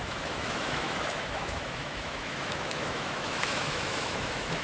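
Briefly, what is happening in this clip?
Small waves washing onto a pebble beach, with wind on the microphone.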